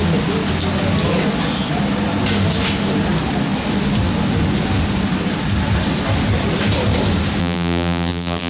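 Steady rain falling on a wet street and parked cars, with scattered sharper drop hits over an even hiss. A low steady hum runs underneath.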